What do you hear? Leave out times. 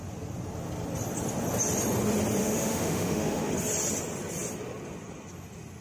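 Freight train led by a diesel locomotive passing close.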